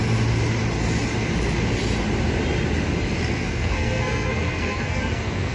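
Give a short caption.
Steady low rumbling background noise, with faint voices mixed in.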